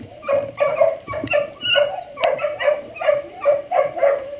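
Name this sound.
dog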